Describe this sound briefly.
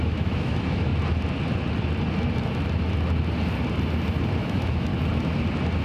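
Steady running noise inside an N700-series Shinkansen motor car moving between stations: an even, loud low rumble of wheels, traction motors and air on the body, with a faint steady high tone above it.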